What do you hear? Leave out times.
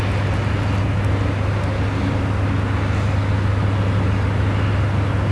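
Steady low engine drone of an inland container barge passing on the river, heard from the bank.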